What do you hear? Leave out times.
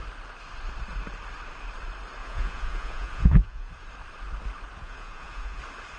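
River rapids rushing around a whitewater kayak as it paddles through broken water.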